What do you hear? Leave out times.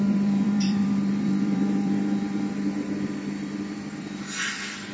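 Cabinet-enclosed industrial machines running with a steady hum carrying a strong low tone.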